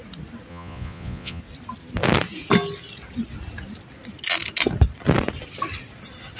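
Fish being cut up by hand on a boti blade, with pieces handled into a metal bowl: scattered short clicks and crunches, the loudest a little over two seconds in.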